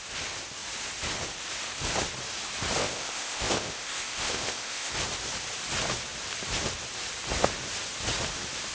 Footsteps in ball gown
The sound of a heavy dress moving along with footsteps.
Recorded with AT2035
footsteps, moving, movement, textile, dress, cloth, taffeta, ball-gown, walk, tulle, rustle, fabric, clothes, walking, rustling, clothing